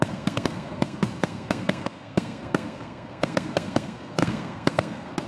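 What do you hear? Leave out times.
Fireworks display.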